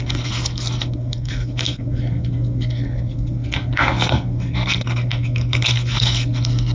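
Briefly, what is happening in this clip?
Lipsticks being unboxed by hand: paperboard boxes rustling and scraping as they are opened and the cases slid out, with sharp clicks and taps as the lipstick cases are set down on the table. A steady low hum runs underneath.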